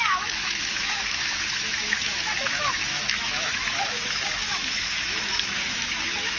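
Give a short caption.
Steady hiss of water spraying from splash-pad jets onto a wet play surface, with children's voices and calls mixed in.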